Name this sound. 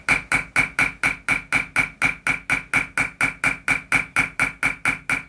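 chasing hammer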